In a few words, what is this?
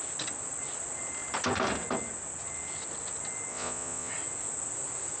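cicada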